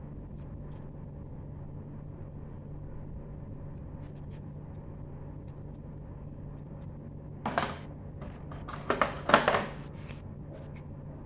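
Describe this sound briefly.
Small plastic toy furniture pieces being pried out of a clear plastic blister tray.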